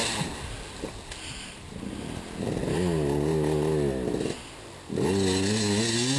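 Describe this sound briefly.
Dirt bike engine revving in repeated throttle bursts, pitch rising and falling, as it is ridden up out of a rocky creek crossing.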